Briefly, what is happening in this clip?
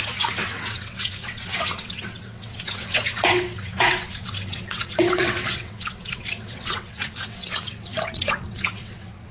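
Hands splashing and swishing blanched shepherd's purse greens about in a sink of cold water.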